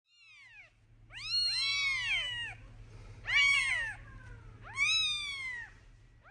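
Newborn kittens mewing: about five high-pitched cries, each rising then falling in pitch, the middle three the loudest.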